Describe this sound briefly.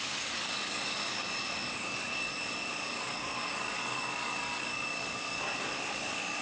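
CNC machining centre running with flood coolant spraying against the inside of its enclosure window: a steady loud hiss with a high steady whine over it.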